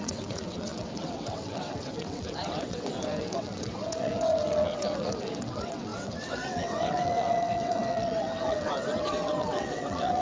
Tankwa Town, Northern Cape, South Africa - The Union Burn
Inner perimeter recording of the art piece Union being burned at Afrikaburn in 2019